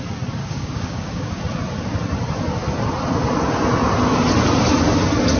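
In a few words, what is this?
engine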